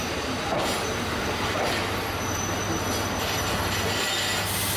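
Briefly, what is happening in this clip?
KiHa 150 diesel railcar arriving at a station, with clicks as its wheels cross rail joints and stretches of high squealing as it slows. Under it the diesel engine keeps up a steady low hum.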